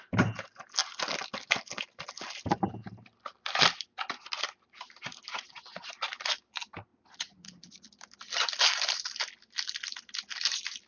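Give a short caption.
Hands handling baseball cards, their packaging and plastic card sleeves: irregular rustling and crinkling in spells, with a few sharp clicks and taps.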